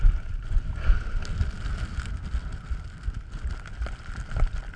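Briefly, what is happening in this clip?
Skiing downhill in a snowstorm, with a gusty wind rumble buffeting the camera's microphone, irregular scraping and hissing of skis over snow, and a steady high whistle running through it.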